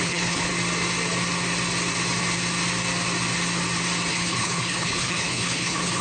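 Oster countertop blender motor running steadily at one speed, blending a thick liquid mix of coconut cream and milks.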